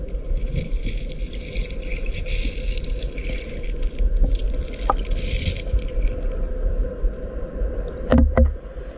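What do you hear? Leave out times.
Stream water heard from underwater through a GoPro's waterproof housing, a muffled low rumble with a few sharp knocks.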